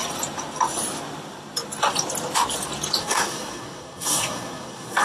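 Metal ladle stirring a thin, watery gravy in a steel pot, with scattered light clinks of metal on metal and a sharper clink near the end.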